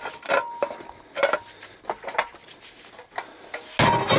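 Knocks and clanks of tow-dolly gear being handled and set into a tow truck's bed, some of them briefly ringing like struck metal, with a louder cluster of clanking about four seconds in.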